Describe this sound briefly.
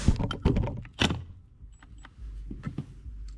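Metal engine parts and hand tools clinking, knocking and scraping during hands-on disassembly of a Yamaha YZ250F engine on a wooden workbench. The sharp knocks come at irregular moments.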